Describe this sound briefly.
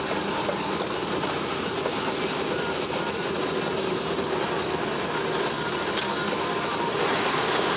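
Heavy diesel truck (a DAF tractor unit pulling a silo tanker) driving at speed, heard from a microphone on top of the tank, with wind and road noise. The engine tones shift and glide in pitch as it pulls through the gears.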